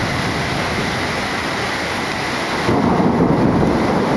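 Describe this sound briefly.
Thunderstorm: heavy rain hissing steadily.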